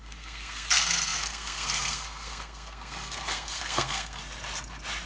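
Dry spaghetti pouring out of its cardboard box into a pot: a sudden dry, rustling rush about half a second in, then a few shorter rustles.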